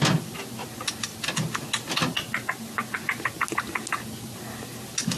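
Dwarf rabbit's claws tapping on the wire-mesh floor of its hutch as it hops about: a quick, irregular run of light clicks, with one louder tap just after the start.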